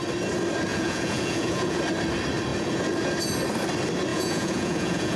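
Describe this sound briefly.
Freight train of tank cars rolling through a grade crossing: a steady rumble of wheels on rail, with repeated short high-pitched wheel squeals.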